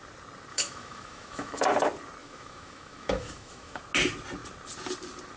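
A few separate clinks and knocks of kitchen utensils and dishes being handled and set down, the loudest a short cluster about one and a half seconds in.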